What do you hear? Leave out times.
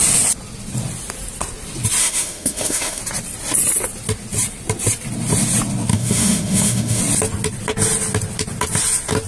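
Hands patting and pressing a ball of lavash dough flat on a floured wooden board.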